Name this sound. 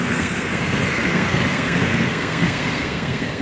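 passenger train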